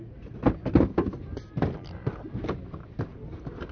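Blister-packed and boxed toys being handled and pushed aside on store pegboard hooks: a quick run of plastic clacks, crinkles and knocks, loudest about half a second in.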